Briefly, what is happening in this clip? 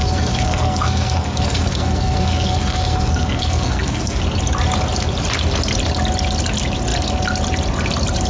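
Water from submersible fountain pumps welling up and splashing at the surface inside a large ceramic pot, a steady trickling with many small drips, over a steady low hum.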